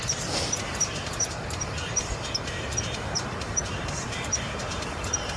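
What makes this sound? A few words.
bird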